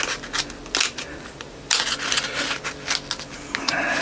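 Cloth-backed sandpaper being pressed and held tight around a wooden sanding roller by hand, giving a few sharp clicks and crackles, the loudest about one and two seconds in, then a brief rustle near the end.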